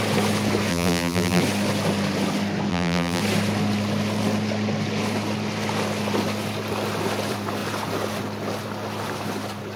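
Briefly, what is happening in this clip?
A small boat's motor running at a steady hum, with water rushing and splashing along the hull and wind on the microphone.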